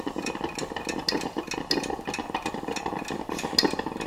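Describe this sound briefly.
A stick or spoon stirring and clinking inside a glass coffee carafe.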